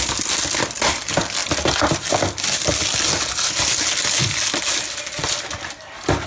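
Tea bag packaging being worked and torn open by hand: continuous crinkling and crackling with many small snaps, and sharper snaps about half a second in and near the end.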